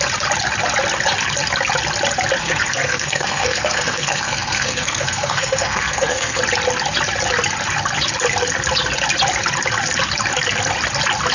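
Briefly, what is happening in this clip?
Fountain water pouring into a koi pond, splashing and trickling steadily with a dense crackle of small splashes.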